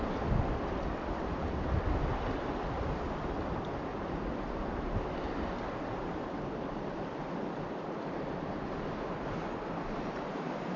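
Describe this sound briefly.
Steady rush of a shallow river flowing over rocks and stones.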